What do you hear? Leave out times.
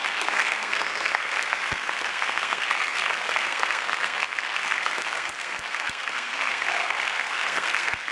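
Concert audience applauding steadily after a percussion ensemble piece ends, with a few cheers.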